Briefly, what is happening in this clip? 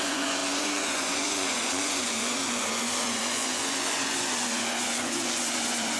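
Light pro stock pulling tractor, a Case IH 8920 with a turbocharged diesel, running at full throttle as it drags the weight-transfer sled down the track.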